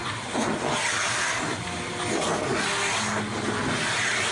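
Vacuum cleaner running steadily with its hose nozzle drawn over a long-haired cat's fur. The suction noise swells and shifts briefly twice, about half a second in and again past two seconds.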